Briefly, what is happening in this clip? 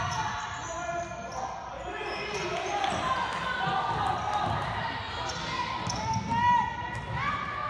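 Basketball being dribbled on a hardwood gym floor amid players' and spectators' voices echoing in the hall.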